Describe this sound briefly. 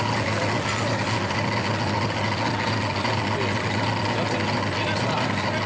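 Pickup truck engines idling steadily, a constant low hum, with faint voices in the background.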